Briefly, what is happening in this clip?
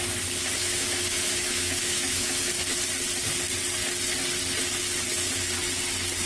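Chicken pieces in milk and oil sizzling steadily in a karahi as the milk cooks down, stirred with a silicone spatula.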